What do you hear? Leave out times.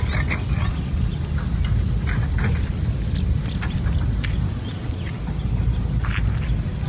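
Scattered short, high chirps from a flock of small birds wheeling overhead, over a low steady rumble.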